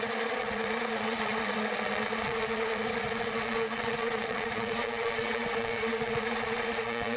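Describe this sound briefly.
Onboard sound of a 450-size quadcopter's brushless motors and propellers in flight: a steady buzzing whine whose pitch wavers gently up and down as the throttle changes.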